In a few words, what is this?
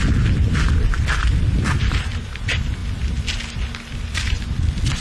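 footsteps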